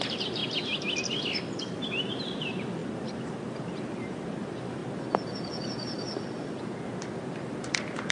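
Outdoor background of birds chirping, busiest in the first three seconds and again briefly around six seconds in, over a steady noise floor. A single sharp click comes about five seconds in.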